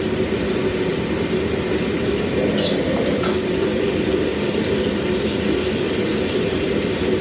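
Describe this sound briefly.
Steady roar of a commercial kitchen's gas wok range, with scattered sharp clanks of metal ladles and utensils against woks and pots.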